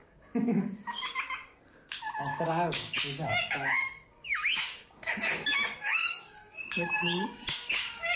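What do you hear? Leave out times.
Indian ringneck parakeet chattering and squawking in a long run of short, quick calls that sweep sharply up and down in pitch, with brief pauses between bursts.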